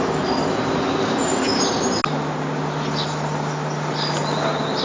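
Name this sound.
ambience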